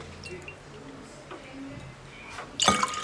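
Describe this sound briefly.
A few faint clicks of kitchen containers being handled.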